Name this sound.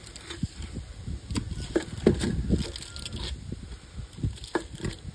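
motor stator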